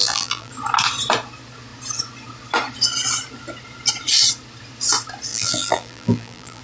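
An old cardboard game box being handled and opened: a string of short scuffs and rustles with a few light clicks and clinks.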